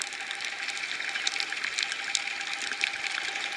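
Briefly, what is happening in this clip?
Underwater coral reef ambience: a steady hiss thick with sharp crackling clicks, typical of snapping shrimp, and a faint steady hum that stops and starts.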